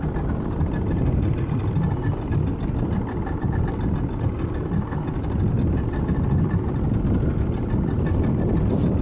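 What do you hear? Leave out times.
A small fishing boat's motor running steadily at slow trolling speed.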